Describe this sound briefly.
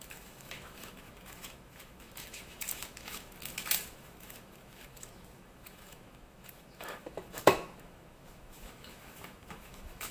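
Wooden rice spatula scraping and tapping against a metal rice-cooker pot as cooked rice is scooped out, with leaf wrappers being handled and folded. Scattered light clicks.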